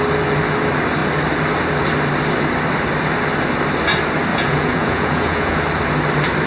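Steady mechanical hum with a low drone, like a fan or motor running, with two faint clicks about halfway through.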